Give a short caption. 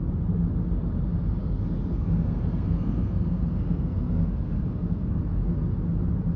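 A car driving, heard from inside: a steady low rumble of engine and tyre noise.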